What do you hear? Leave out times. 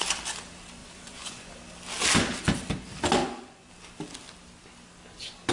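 Black nylon tripod carry bag rustling as it is handled and lifted, with a few sharp knocks.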